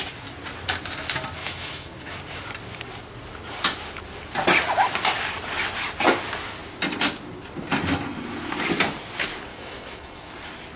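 Handling clicks and knocks from a plastic DVD case and a DVD player being loaded, with rubbing in between. The sharpest clicks come in a cluster about four and a half seconds in.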